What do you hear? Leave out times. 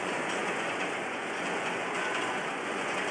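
A British Rail Class 50 diesel locomotive's English Electric 16-cylinder engine running loudly and steadily as the locomotive moves slowly past.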